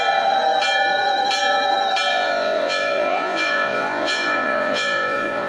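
Metal temple bell struck steadily, about three strokes every two seconds, each stroke ringing on into the next, with a held chanting voice underneath.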